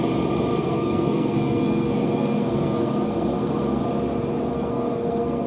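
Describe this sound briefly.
A steady machine hum holding several constant tones, growing slightly fainter.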